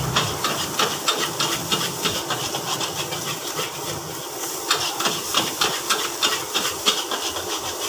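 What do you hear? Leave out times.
Nasi goreng (fried rice) frying in a steel wok.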